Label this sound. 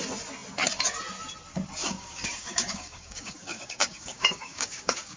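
rustling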